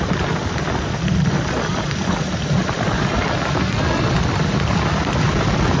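Wind buffeting the microphone over the running engines of a pack of small motorcycles riding alongside, a steady, noisy rumble.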